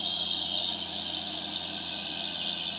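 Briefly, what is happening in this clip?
Heavy diesel truck engine running under load, growing steadily louder as the truck approaches.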